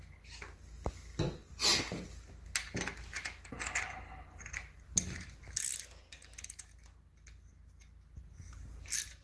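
Hand tools being handled on a workbench: scattered small metal clicks and clinks with brief rustling, as a ratchet and 7/16 12-point socket are fitted onto a thread tap in an engine-block thread-repair jig. The sharpest click comes a little past halfway.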